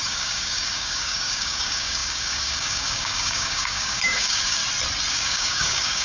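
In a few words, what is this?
frying food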